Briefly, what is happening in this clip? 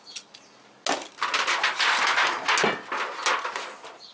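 Thin aluminium oven-liner sheet crinkling and tearing as it is pulled apart along a knife-cut line.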